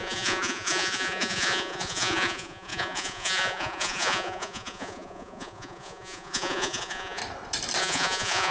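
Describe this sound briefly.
Marbles rolling along the plastic rails and tiles of a large Gravitrax marble run.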